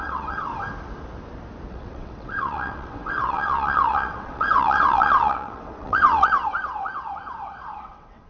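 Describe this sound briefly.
Emergency vehicle siren in a fast yelp.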